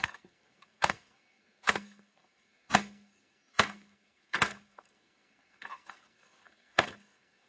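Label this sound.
wood chopping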